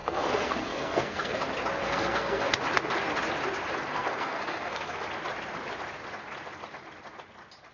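Church congregation applauding a just-completed baptism. The clapping swells in about half a second in and fades away near the end.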